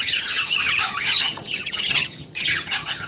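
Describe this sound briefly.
A group of budgerigars chattering.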